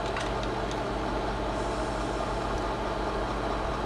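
Slide projector running with a steady fan hum, with a couple of light clicks just after the start as it changes slides.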